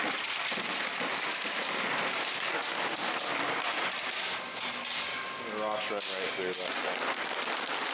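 Small rocks clattering on the moving metal link-chain of a rock conveyor and tumbling off its end into a plastic tub: a dense, continuous run of clicks and knocks.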